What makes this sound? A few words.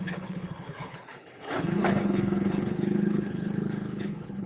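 engine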